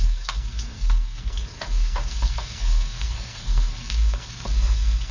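Chopped onion sizzling as it fries in hot oil in a pan, stirred with a wooden spoon that clicks against the pan. A low thump comes about once a second.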